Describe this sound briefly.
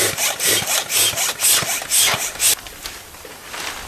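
Hand air pump worked in strokes, each a rasping rush of air, inflating the air beams of an inflatable tent. A couple of slow strokes come first.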